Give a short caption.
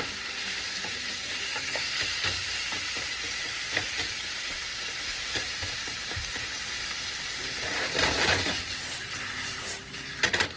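Freshly added raw chicken breast sizzling in hot oil in a frying pan while a spatula stirs it, with scattered clicks and scrapes of the spatula against the pan.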